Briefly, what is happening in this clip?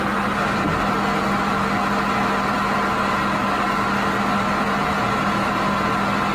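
Mini metal lathe running steadily.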